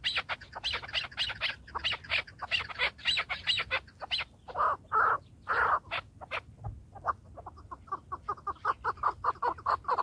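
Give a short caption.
Chukar partridges calling.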